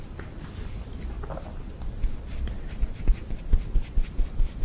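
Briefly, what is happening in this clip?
Many quick, irregular clicks and taps over soft low thuds.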